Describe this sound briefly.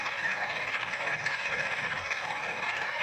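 Electric drill driving a hone inside a cylinder liner of a Massey Ferguson 385 engine block: a steady rattling, scraping grind of the abrasive against the bore as the liner is polished.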